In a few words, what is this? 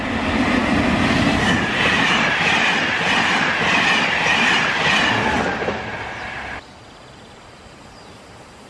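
train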